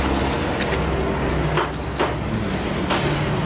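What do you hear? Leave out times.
Steady road traffic noise of cars and motorbikes going by on the road, a continuous low engine rumble.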